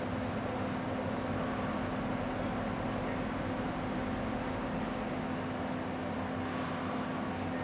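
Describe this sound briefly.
Cincinnati 750-20 VerciPower CNC horizontal/vertical mill running with a steady hum while its table is jogged along the X axis with the handwheel pulse generator.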